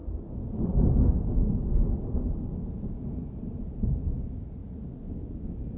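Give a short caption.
Deep rumbling booms.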